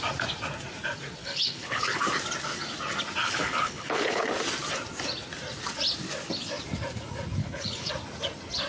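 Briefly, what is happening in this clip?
Several dogs play-fighting, with scattered short barks and yelps.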